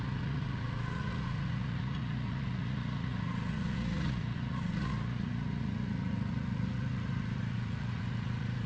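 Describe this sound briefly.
AGT QH12R mini excavator's engine running steadily at a constant speed with a loud, even hum and a faint steady whine above it. A few brief knocks come from the machine as it works.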